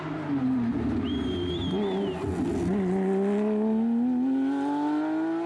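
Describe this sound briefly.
Rally cars driven hard through bends, one after another. Each engine revs high, drops and climbs again through quick gear changes, with abrupt switches from one car to the next.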